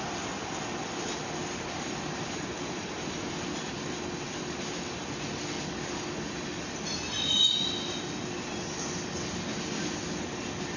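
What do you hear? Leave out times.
Freight train of tank cars and covered hoppers rolling past, a steady rumble of steel wheels on rail.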